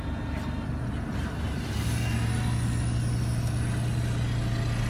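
Low engine and road rumble from a car moving slowly through road works, growing louder at the start, with a steady deep hum setting in about two seconds in.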